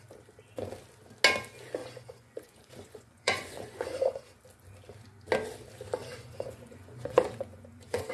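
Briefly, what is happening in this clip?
Wooden spatula stirring cauliflower florets and mince masala in a metal pan, with irregular scraping and sharp knocks against the pan.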